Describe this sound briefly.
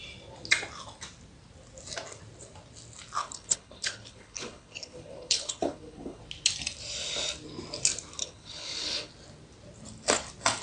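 Close-up eating sounds: chewing and crunching of rice with fried dried salted fish and raw greens, irregular wet clicks and crackles.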